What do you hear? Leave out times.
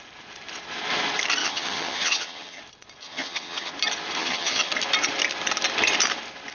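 A hand-lever sheet-metal stretcher clacking as its jaws grip and stretch the flange of a sheet-metal patch panel, mixed with the panel rattling and scraping as it is handled.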